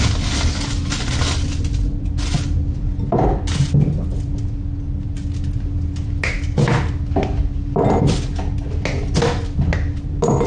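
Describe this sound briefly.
Dark chocolate bar being unwrapped from its aluminium foil and broken up into a ceramic bowl.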